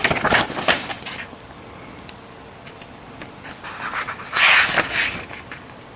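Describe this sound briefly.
Paper pages of an instruction booklet being turned by hand, rustling in three short bursts with sharp crisp clicks among them.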